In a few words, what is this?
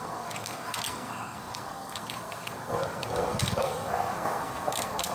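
dog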